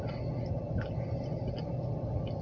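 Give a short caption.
Steady low engine rumble with a constant hum, heard from inside a car.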